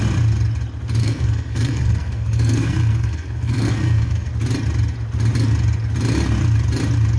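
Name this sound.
motorcycle engine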